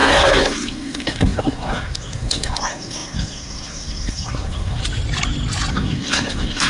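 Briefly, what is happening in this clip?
Hands washing food in shallow stream water.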